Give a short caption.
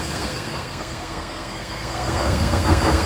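Lifted Chevrolet Suburban crawling over rocks at low speed.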